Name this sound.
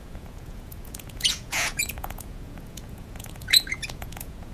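budgerigar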